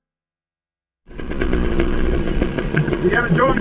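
Silence, then about a second in a dirt bike's engine comes in idling steadily with a low hum. There is a single click near the end, and a man's voice starts over it.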